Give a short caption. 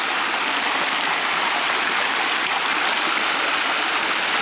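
Shallow rocky creek rushing over rapids, growing steadily louder as it is approached.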